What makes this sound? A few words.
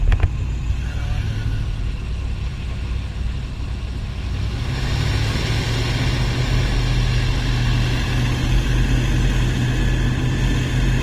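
airboat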